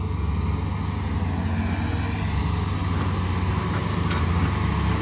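Cat 320D hydraulic excavator's diesel engine running under load as the machine, sunk in deep mud, swings its arm and bucket to dig itself out. A faint whine wavers up and down around the middle.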